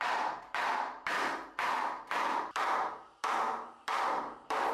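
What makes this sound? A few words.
hammer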